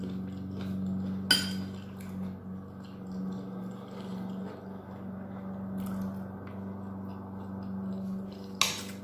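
Metal fork and knife clinking and scraping on a dinner plate while eating, with two sharp clinks, one about one and a half seconds in and one near the end, over a steady low hum.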